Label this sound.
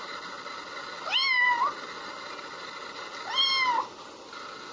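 cat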